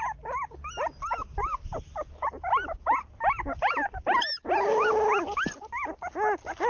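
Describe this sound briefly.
A litter of young shepherd puppies whimpering and squealing: many short, high cries that rise and fall, overlapping almost without a break.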